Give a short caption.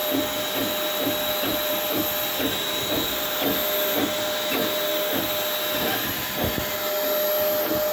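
3D printer printing.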